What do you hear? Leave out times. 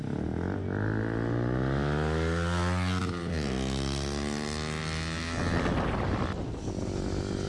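Yamaha Y16 motorcycle's single-cylinder engine on a test ride, its revs rising and falling with the throttle.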